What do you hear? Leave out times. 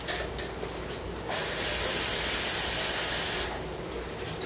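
A few light knocks.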